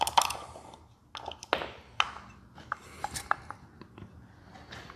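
Light clicks and clinks of the metal parts of a Ford scroll A/C compressor as they are handled and pulled apart by hand: a quick cluster at the start, then single taps every half second to a second.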